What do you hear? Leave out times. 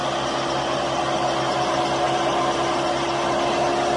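Small electric motor driving a miniature wheat thresher, running steadily with an even motor whine.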